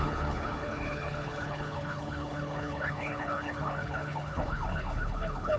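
Emergency vehicle siren sounding a fast yelp, its pitch sweeping up and down several times a second, over a low steady rumble.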